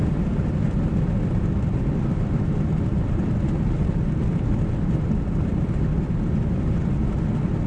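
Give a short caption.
Steady low rumble of a car driving on a paved road: road and engine noise heard from inside the cabin, unchanging throughout.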